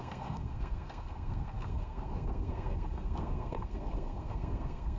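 Wind buffeting the microphone of a camera carried by a running runner: a steady low rumble.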